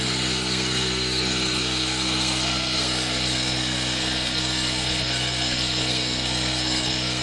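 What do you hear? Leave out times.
Honda CD 70 motorcycle engine, a small single-cylinder four-stroke, running steadily at constant speed as it belt-drives a tubewell pump, with water gushing from the outlet pipe into a concrete tank.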